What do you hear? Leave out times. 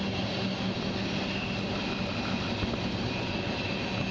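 Freight train running along the line, heard from aboard one of its cars: a steady, loud rumble and rattle of the wheels on the rails.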